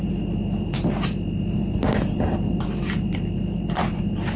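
A few faint clicks and taps from tarot cards being handled and laid down, over a faint steady hum.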